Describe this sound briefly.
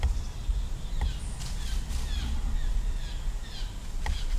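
Small birds chirping: many short, high notes that slide downward, repeated through the whole stretch, with a few sharp clicks. A steady low rumble sits underneath.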